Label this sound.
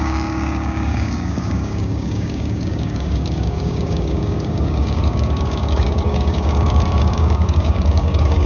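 boat engine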